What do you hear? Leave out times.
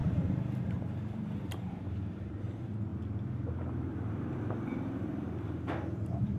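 Seblak noodles being slurped and eaten, with spoons now and then clicking against the plates. A steady low hum lies under it all and is the loudest sound.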